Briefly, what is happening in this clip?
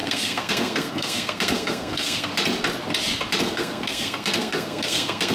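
Large horizontal Deutz MK260 diesel engine running with a steady rhythmic clatter.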